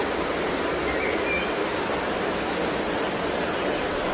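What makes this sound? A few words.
ambient noise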